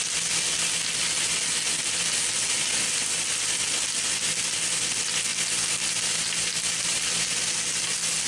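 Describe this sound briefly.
Two New York strip steaks sizzling steadily as they sear in a hot cast-iron skillet.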